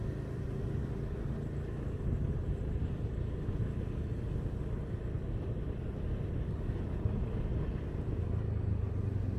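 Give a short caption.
Ride through city traffic.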